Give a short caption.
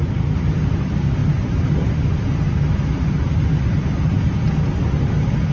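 Airbus A320 taxiing after landing, heard from inside the cockpit: a steady low rumble of the jet and its rolling wheels, with a fainter hiss above it.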